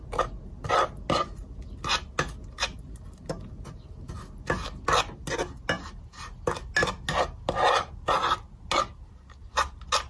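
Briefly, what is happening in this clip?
A metal spoon scraping and clinking against a nonstick saucepan as it stirs and mashes potato chips into milk, yogurt, flour and butter.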